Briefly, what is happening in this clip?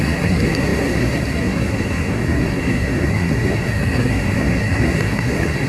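Wire-insulation extruder running with an open gas burner flame heating its head.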